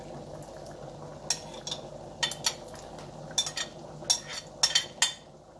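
Metal tongs clinking and scraping against a ceramic plate as pieces of cooked beef are pushed off into a pot of liquid: about ten sharp clinks spread over the first five seconds, then quieter. A steady low hum runs underneath.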